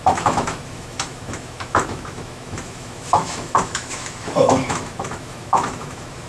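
Dry-erase marker writing on a whiteboard: a string of short, irregular squeaks and taps as each letter is written.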